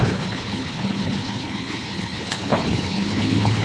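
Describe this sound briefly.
Nissan Patrol 4WD's engine running at low revs as it crawls up a steep rocky hill, with four brief louder surges as it works over the rocks.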